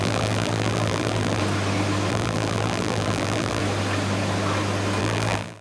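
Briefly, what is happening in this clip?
Steady hiss with a low electrical hum, like a fan or air conditioner running.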